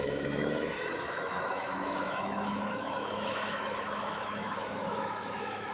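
Borewell drilling rig running: a steady mechanical drone made of several held tones over a rushing noise, with no letup.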